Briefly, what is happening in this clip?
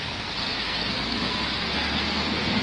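Heavy rain pouring down, with trucks and motorcycles going by on the wet road, their engines swelling and fading as they pass.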